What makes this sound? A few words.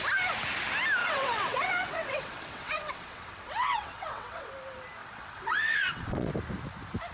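children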